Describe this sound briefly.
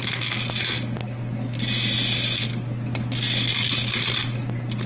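Glass beer bottle being scored in a bottle cutter, turned by hand so the cutting wheel scratches around the glass.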